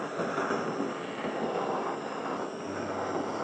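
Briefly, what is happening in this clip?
Handheld kitchen blowtorch flame hissing steadily as it is played over the cream-cheese filling, caramelizing and scorching the top of a cheese tart.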